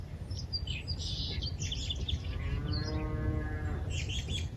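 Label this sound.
cow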